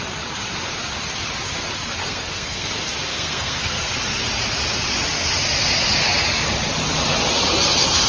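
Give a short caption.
Mack LR garbage truck with a Labrie automated side-loading arm, its engine running as it pulls up to the carts and works the arm.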